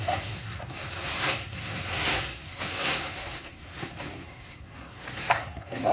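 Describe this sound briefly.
A clear plastic bag crinkling and rustling as it is pulled off a loudspeaker cabinet, with irregular crackles and small clicks from the handling. A steady low hum runs underneath.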